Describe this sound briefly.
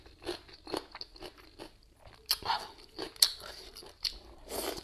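Eating boneless chicken feet and cucumber: frequent, irregular crunchy bites and chewing.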